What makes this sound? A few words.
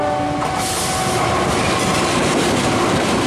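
freight train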